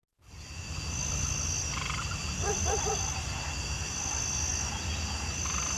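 Night ambience fading in: frogs croaking and insects trilling, with a short high trill repeating about every one and a half seconds over a low steady rumble.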